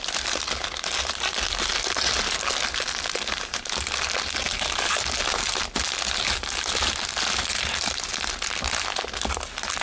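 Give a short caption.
Small plastic bags of diamond painting drills crinkling and rustling as they are handled and folded, with many quick crackles throughout.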